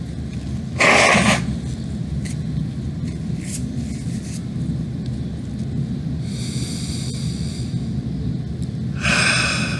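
A man sneezing loudly about a second in, with two or three quick peaks. Later come a couple of high, whistling breaths, the last and louder one near the end.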